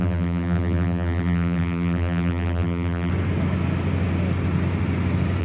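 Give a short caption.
Steady outdoor background noise: a constant low rumble and hum under an even hiss, with no distinct events.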